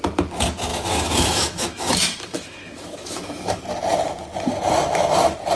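Small knife blade slitting open a cardboard parcel: scratchy, uneven scraping and tearing of the tape and cardboard, with one louder sharp stroke about one and a half seconds in and a steadier stretch of scraping in the second half.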